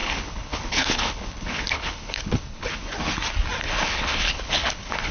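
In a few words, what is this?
sleeping bag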